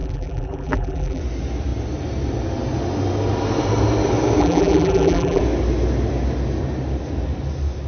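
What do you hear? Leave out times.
A vehicle passing by.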